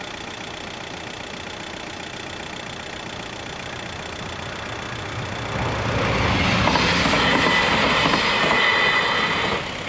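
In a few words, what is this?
level crossing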